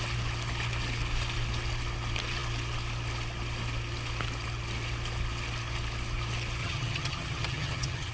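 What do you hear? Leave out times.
Motorboat engine running steadily under way, with water rushing and splashing against the hull.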